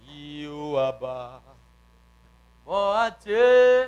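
A voice chanting long, held notes that slide in pitch, in two phrases, the second near the end the loudest, over a steady electrical hum from the amplification.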